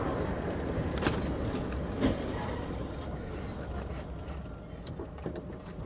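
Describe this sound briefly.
Steady rushing road and spray noise of a vehicle driving on a rain-soaked highway.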